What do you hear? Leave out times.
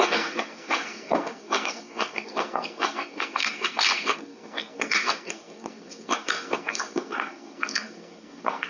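Close-up chewing and mouth smacking of a person eating rice and curry by hand, with crunchy bites. Sharp little clicks and crackles follow each other quickly throughout.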